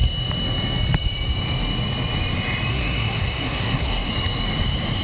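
Twin Klimov RD-33 turbofans of a two-seat MiG-29 running on the ground just after engine start: steady loud jet noise with a whine that rises slowly as the freshly started left engine spools up. Two sharp clicks sound, one at the start and one about half a second in.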